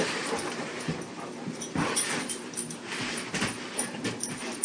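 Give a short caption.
English mastiff puppy breathing and making mouthing noises as it mounts and tugs at a plush rocking horse, with irregular soft rustles and knocks from the toy.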